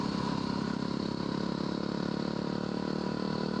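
Yamaha WR250R's 250 cc single-cylinder four-stroke engine running steadily at a road cruising pace, heard from the rider's seat.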